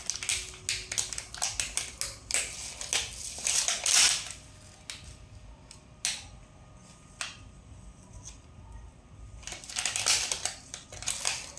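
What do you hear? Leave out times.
Sticker sheets crinkling and crackling as they are handled and stickers are peeled off. The rapid clicky crackles come in several bursts with quieter gaps between.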